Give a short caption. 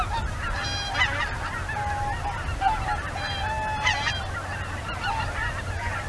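A flock of greater white-fronted geese calling in flight: a continuous chorus of many short, high-pitched, overlapping honks.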